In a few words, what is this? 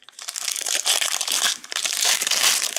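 card pack wrapper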